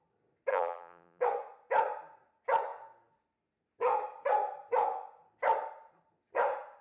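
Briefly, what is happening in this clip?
Pit bull dogs play-wrestling on a hardwood floor: scuffling, claw clicks and low vocal noises.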